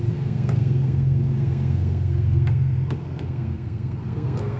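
Metal ladle stirring soup in a stainless steel pot, knocking against the pot about four times, over a steady low rumble.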